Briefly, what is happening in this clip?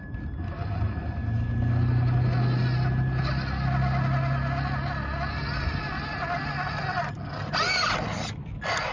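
Electric motor and gearbox of a Radio Shack 4X4 Off Roader RC truck whining as it drives over loose dirt. The pitch rises and falls with the throttle, in several louder bursts.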